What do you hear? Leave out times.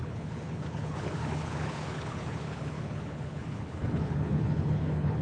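Ambient sound of a large warship under way.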